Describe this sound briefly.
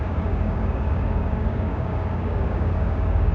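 Steady low hum with a faint even hiss of background room noise, with no speech.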